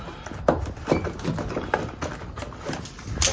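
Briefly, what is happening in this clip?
Scattered light clicks, knocks and rustles of hands and tools being handled, irregular and with no steady machine sound.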